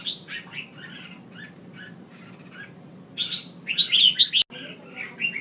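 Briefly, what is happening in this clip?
Female red-whiskered bulbul calling.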